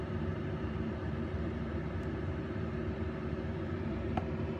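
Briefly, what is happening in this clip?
A steady low machine hum runs throughout.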